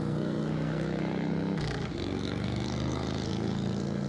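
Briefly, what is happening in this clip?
Stop-and-go road traffic of cars and pickup trucks, engines running as they creep forward and pull away.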